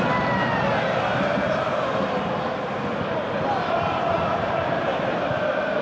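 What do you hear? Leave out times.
Football stadium crowd: a steady noise of many voices from the stands, with no single event standing out.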